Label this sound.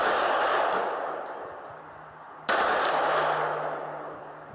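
pistol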